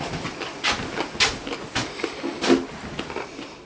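Someone chewing a mouthful of filled oatcake, with several wet mouth clicks and lip smacks and a short hummed 'mm' past the middle.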